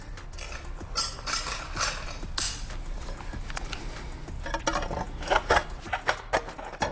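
Metal step flashing being cut off and handled at a skylight's side: a run of sharp metallic clicks and clinks, coming faster in the second half.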